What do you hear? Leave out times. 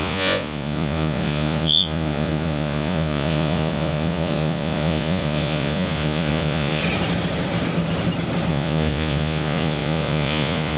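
Bus engine droning steadily with road noise, heard from inside the cabin while driving.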